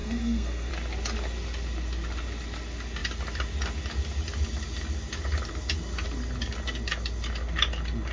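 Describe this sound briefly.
Long metal bar spoon stirring ice in a tall Collins glass.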